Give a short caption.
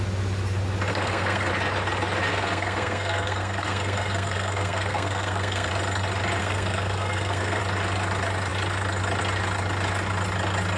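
Truck-mounted borewell drilling rig running at work: a deep, steady engine hum under a loud rushing noise from the drilling and the muddy water and cuttings gushing out of the borehole.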